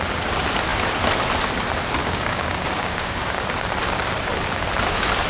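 Steady rain falling, with scattered drips.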